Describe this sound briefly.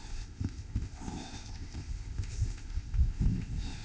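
Mountain bike riding down a dirt singletrack: a steady rumble of knobby tyres rolling over dirt and roots, with irregular rattles from the bike and wind buffeting the camera microphone.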